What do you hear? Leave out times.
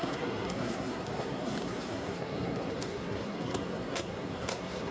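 Steady, fairly quiet outdoor background hiss with a few sharp clicks or taps.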